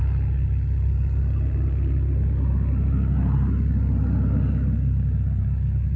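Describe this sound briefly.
Cessna 525A CitationJet CJ2's twin turbofan engines: a deep steady rumble with a hiss above it that slowly fades.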